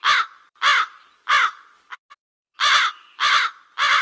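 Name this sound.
crow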